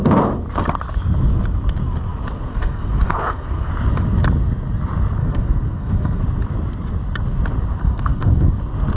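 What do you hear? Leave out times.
Mountain bike ridden fast over dirt jumps and rollers: wind buffeting the camera microphone, tyres on loose dirt, and frequent sharp clacks and rattles from the bike over the bumps and landings.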